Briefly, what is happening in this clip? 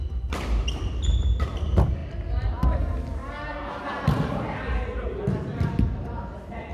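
Badminton doubles rallies on a wooden gym floor: repeated sharp racket strikes on the shuttlecock and players' footfalls, with voices in a large hall.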